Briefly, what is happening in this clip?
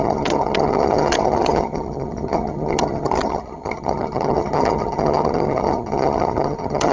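Bicycle tyres rolling over rough, cracked asphalt.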